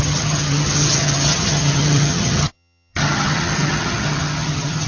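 Outdoor background noise: a steady low drone, as of a distant motor, under a high even hiss. It drops out to a brief dead silence a little past halfway, then comes back with a slightly different low hum.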